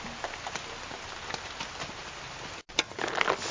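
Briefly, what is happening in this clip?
Mussels sizzling and crackling in a hot wok, a dense spitting crackle with three brief breaks.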